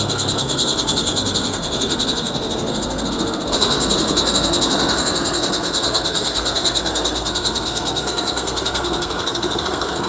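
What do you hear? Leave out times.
Roundhouse Dylan garden-railway live steam locomotive running with a train of coaches: a rapid, steady chuffing exhaust with hiss.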